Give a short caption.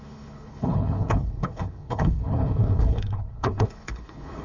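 A steady low hum.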